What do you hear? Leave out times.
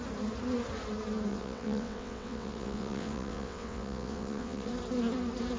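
Honeybees buzzing at a hive entrance.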